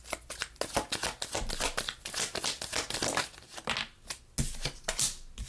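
A deck of tarot cards being shuffled and handled: a rapid, irregular run of crisp card clicks and flicks, with a louder stretch near the end.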